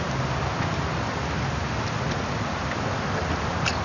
Valici, Rjecina river, frozen river
Ice melting and cracking on frozen Rjecina river by natural way - triggered by Winter Sun at noon.